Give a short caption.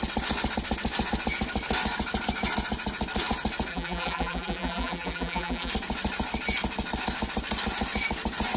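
1926 Wade drag saw's single-cylinder engine running steadily with rapid, even firing strokes, working the long crosscut blade back and forth with nothing to cut.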